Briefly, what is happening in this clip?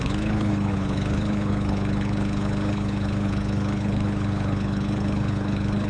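Briggs and Stratton 550EX overhead-valve single-cylinder push-mower engine pull-started.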